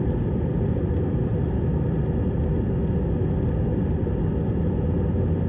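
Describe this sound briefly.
Airbus A319's twin jet engines at takeoff thrust, heard from inside the cabin as a loud, steady rumble through the takeoff roll and initial climb.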